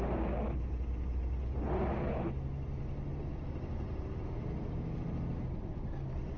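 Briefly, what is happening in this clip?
MAN 4x4 truck's diesel engine running steadily while driving.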